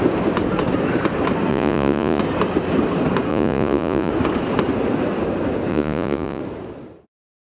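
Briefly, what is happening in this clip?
Wooden carriages of a 2 ft 6 in narrow-gauge train rolling by, a steady rumble with wheels clicking over the rail joints.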